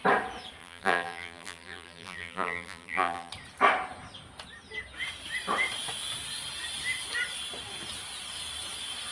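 Six short, loud animal calls, spaced unevenly over the first six seconds, then a run of faint quick chirps. A steady high insect drone runs underneath.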